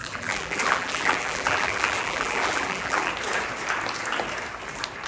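Audience applauding, many hands clapping together. It starts suddenly and tapers off near the end.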